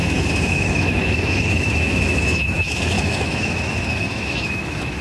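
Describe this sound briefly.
English Electric Class 20 diesel locomotive D8107 (8SVT engine) passing on its own.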